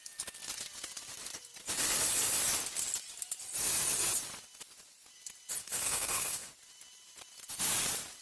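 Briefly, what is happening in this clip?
Metalworking on a steel rail.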